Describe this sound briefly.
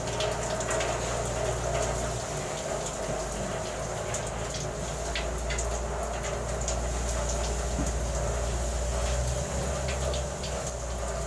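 A short knock.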